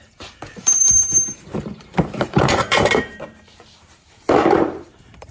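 Clinking and knocking from handling: a brief high squeak about half a second in, then a flurry of sharp clicks and clanks, and one more knock near the end.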